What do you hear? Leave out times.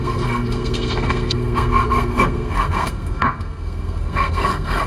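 Chef's knife cutting on a wooden cutting board: soft, uneven cuts through raw salmon.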